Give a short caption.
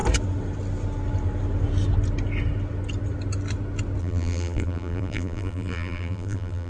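Steady low hum of a car's idling engine heard inside the cabin.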